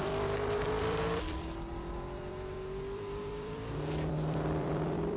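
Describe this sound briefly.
McLaren MP4-12C's twin-turbo V8 through a Fi Exhaust valved catback and catless downpipes, accelerating hard.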